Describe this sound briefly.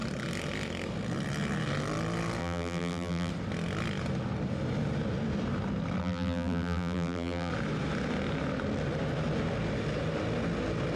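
Several over-450 cc racing quads (ATVs) at full race pace, their engines revving up and down and overlapping as they accelerate out of corners and shift.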